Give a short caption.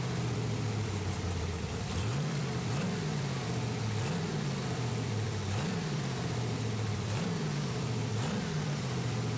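Freshly built 350 Chevy small-block with a Comp Cams 294S solid-lifter cam running on a test stand through open stainless headers and a muffler.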